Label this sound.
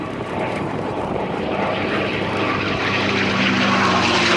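airplane engine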